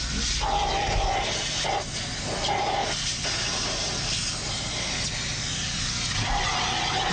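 Shop vacuum running, its nozzle sucking along a truck cab's door sill and floor with a steady rushing hiss; a whistle comes and goes three times.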